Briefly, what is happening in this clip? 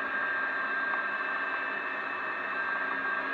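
Steady, dull driving noise of a Jeep rolling along the track: even tyre and wind hiss with a faint, steady high whine over it.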